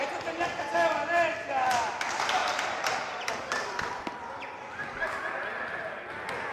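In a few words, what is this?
basketball game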